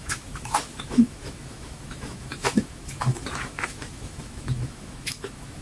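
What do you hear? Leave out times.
Crunching and chewing of crispy fruit and vegetable chips.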